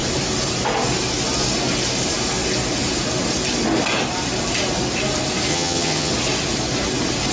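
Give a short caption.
Steak, chicken and mushrooms sizzling on a hibachi steel flat-top griddle.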